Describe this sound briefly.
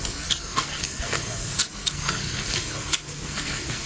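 Close-up eating sounds: wet chewing and lip smacks as a piece of meat is bitten and chewed.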